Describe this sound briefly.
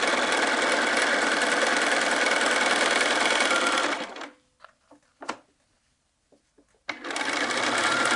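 Bernina computerized sewing machine with a walking foot, stitching straight quilting lines through fabric and batting.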